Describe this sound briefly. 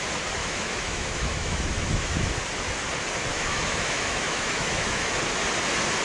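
Steady rain falling.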